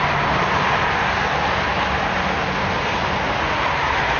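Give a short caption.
Distant aerial fireworks bursting as scattered sharp pops, over a steady wash of road traffic noise.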